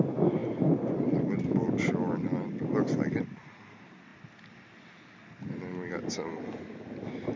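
Wind buffeting the microphone in gusts, a rough rumbling rush that drops away for about two seconds in the middle and then picks up again.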